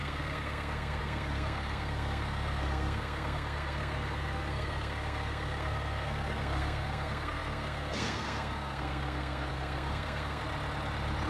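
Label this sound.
bulldozer engine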